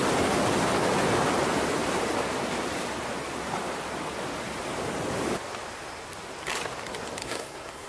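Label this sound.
ocean waves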